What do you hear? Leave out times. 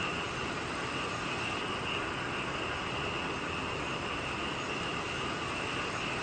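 Steady night-time insect chorus: a continuous high drone over low background noise, with no breaks.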